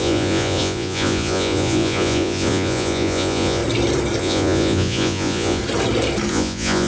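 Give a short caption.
A few knocks.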